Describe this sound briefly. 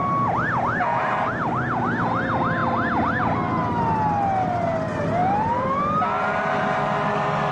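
Many fire-truck and police sirens sounding at once as a column of fire apparatus drives past.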